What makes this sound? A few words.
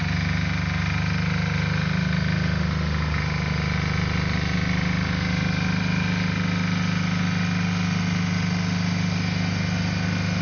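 tiller engine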